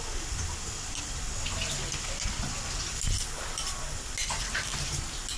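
Onions and garlic sizzling in a frying pan while being stirred, with a scatter of sharp clicks and scrapes of the utensil against the pan.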